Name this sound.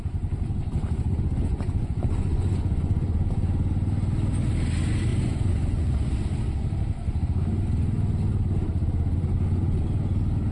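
auto rickshaw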